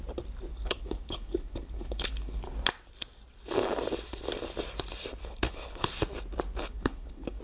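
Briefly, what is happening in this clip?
Close-miked eating and food-handling sounds.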